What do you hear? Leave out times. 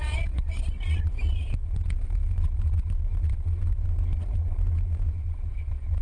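Low, steady engine and road rumble of a car heard from inside the cabin during an autocross run.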